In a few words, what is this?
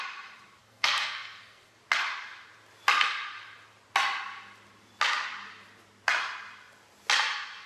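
wood knock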